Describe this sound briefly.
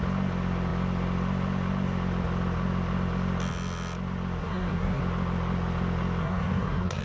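Yamaha Viper snowmobile's 1049 cc three-cylinder four-stroke engine running at a steady idle.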